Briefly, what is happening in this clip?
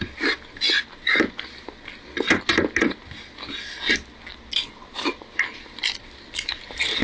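Close-up eating sounds of a person eating rice and curry by hand: chewing, lip smacks and sucking at the fingers, heard as irregular sharp wet clicks.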